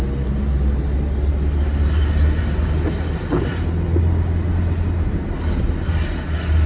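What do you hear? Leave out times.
Low, steady rumble of a car driving slowly, heard from inside the cabin.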